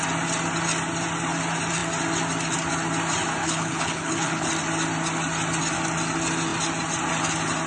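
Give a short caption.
Tractor engine and its mounted two-row corn silage harvester running steadily, cutting and chopping standing maize and blowing the chopped silage up the discharge spout: a loud, even mechanical hum over dense noise.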